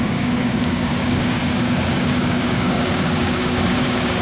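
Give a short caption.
Steady machinery drone with a constant low hum, unchanging throughout.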